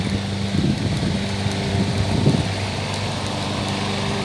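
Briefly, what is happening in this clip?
A small motor running steadily at one fixed low pitch.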